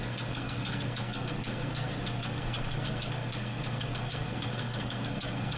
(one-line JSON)
{"title": "Alleyway in Athens, GA USA - HVAC wit a beat", "date": "2018-08-17 08:38:00", "description": "This is a hip HVAC unit in an alleyway behind three businesses.", "latitude": "33.94", "longitude": "-83.39", "altitude": "235", "timezone": "GMT+1"}